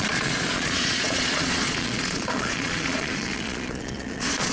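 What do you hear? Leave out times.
Beef drippings, melted butter and herbs sizzling in the grill's hot drip tray, with a few sharp pops and crackles.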